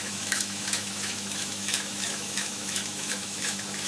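Diced chicken and bacon sizzling in a hot stainless steel frying pan as a spatula stirs them, with frequent small crackles and ticks over a steady frying hiss and a steady low hum.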